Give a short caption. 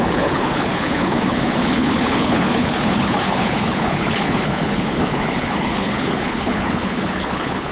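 Town street traffic.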